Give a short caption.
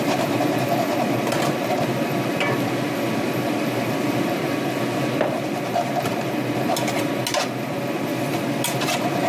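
Glass noodles and cabbage frying in a pan on an induction hob with a steady hiss.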